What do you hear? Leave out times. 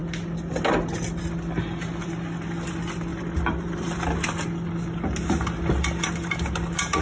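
Wooden spatula stirring shell-on seafood in a stainless steel pan.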